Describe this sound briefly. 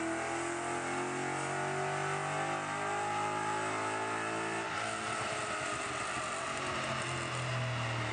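1994 Lincoln Mark VIII's 4.6-litre DOHC V8 making a full-load pull on a chassis dyno.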